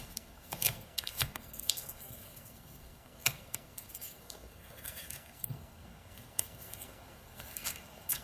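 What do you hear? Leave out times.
Pocket knife blade slicing through eastern white pine: a string of short, crisp cuts at an irregular pace, some in quick runs, as chips are taken off while whittling.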